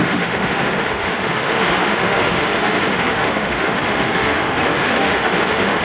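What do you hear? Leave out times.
Heavy rain hitting the car's roof and windshield, heard from inside the car as a dense, steady patter of many small impacts.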